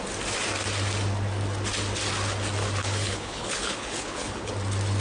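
Seed packets being handled and rummaged through, with intermittent rustling and a few sharp crackles, over a low steady hum.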